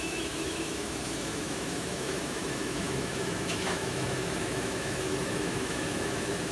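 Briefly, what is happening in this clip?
Commercial conveyor dishwasher running.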